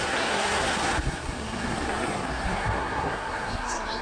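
Street traffic: a vehicle passing close by, its hiss dropping off sharply about a second in, over a steady low engine hum.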